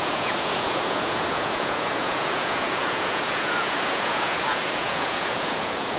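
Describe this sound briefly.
Atlantic Ocean surf.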